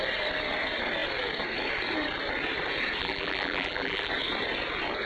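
Live studio audience applauding the panel's welcome: a steady wash of clapping that sounds thin and band-limited because it is received over shortwave radio.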